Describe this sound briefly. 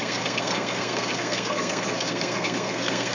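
Water in a saltwater aquarium trickling steadily as it circulates, over a steady low hum.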